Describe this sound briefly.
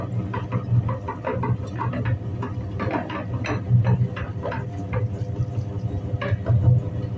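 Electric meat grinder running with a steady motor hum while its auger crushes bars of soap, with constant crackling as the shreds are pushed out through the grinder plate.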